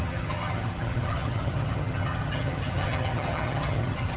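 Small asphalt road roller's diesel engine running steadily, a low even hum.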